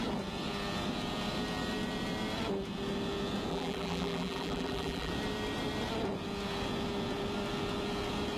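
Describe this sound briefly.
Honda CBR1000RR inline-four engine at full throttle, heard from on board.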